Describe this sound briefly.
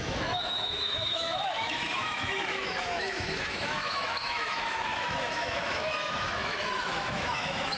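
Sounds of a basketball game echoing in a large gym: a basketball dribbled on a hardwood court, repeated knocks, under continuous indistinct chatter and calls from players and spectators.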